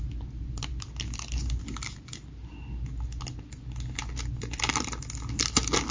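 Small clear plastic zip-lock bag crinkling as it is handled, in faint quick crackles and clicks that come more often near the end.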